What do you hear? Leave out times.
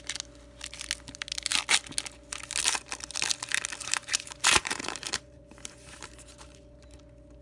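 Foil wrapper of a Panini baseball card pack being torn open and crinkled by hand.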